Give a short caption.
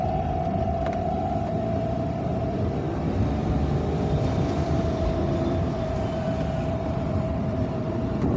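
Steady road and traffic noise heard from a moving vehicle.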